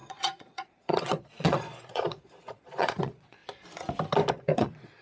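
Steel jackshaft being worked out of a snowmobile's sheet-metal chassis, with repeated clunks and scraping of metal on metal. The first knock, at the start, rings briefly.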